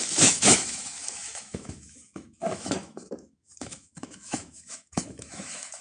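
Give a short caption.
Cardboard product box being handled and turned over.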